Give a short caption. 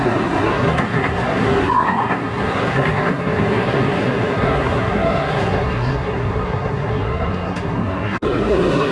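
Electric DART light-rail trains running through a station: steady wheel-on-rail and running noise as one train pulls away and another approaches.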